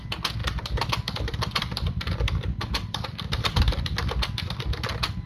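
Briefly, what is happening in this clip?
Typing on a computer keyboard.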